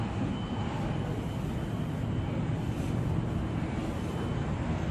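Construction machine's engine running steadily, a low, even drone.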